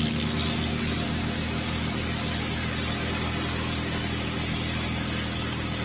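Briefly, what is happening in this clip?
Motorcycle engine running steadily at road speed, with wind rushing over the microphone.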